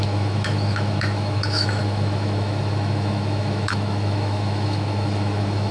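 A steady low hum under a light hiss, with a few faint clicks between a half and two seconds in and a sharper click about three and a half seconds in.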